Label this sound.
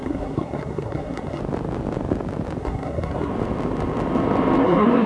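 car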